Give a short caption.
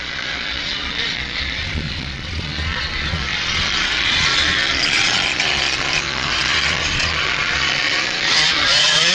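Several vintage two-stroke motocross bikes racing, their engines revving up and down through turns and gear changes with several overlapping pitches.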